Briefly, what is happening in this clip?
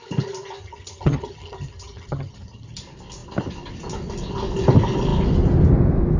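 Shower running.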